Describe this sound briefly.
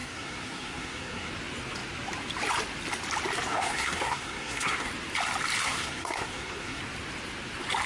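Stream water splashing and sloshing as a person wades and gropes with his hands in the shallows along the bank, over a steady trickle of flowing water.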